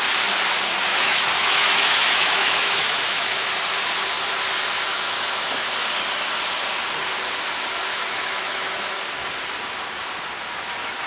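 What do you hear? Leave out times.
Heavy rain falling, a steady hiss.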